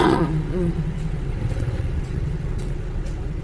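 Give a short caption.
Car engine and road rumble heard inside the cabin at a slow crawl, steady and low.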